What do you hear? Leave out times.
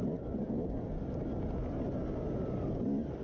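Yamaha YZ250 two-stroke dirt bike engine revving up and down as it is ridden over rough ground.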